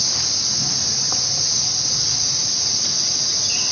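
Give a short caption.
Steady, high-pitched chorus of insects.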